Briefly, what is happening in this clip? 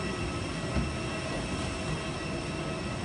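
Steady mechanical whine of several high tones over a low rumble, from the parked airliner and jet-bridge machinery, with a few low thuds on the bridge floor.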